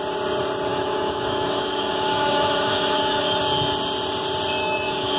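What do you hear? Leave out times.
Electric 450-size RC helicopter (Align T-Rex 450 in an Esquilo scale fuselage) hovering: the steady high whine of its brushless motor and gears with the whir of the rotor blades, holding an even pitch throughout.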